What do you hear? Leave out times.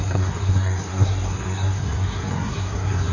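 Evening outdoor ambience: insects droning steadily in a high pulsing buzz while birds call.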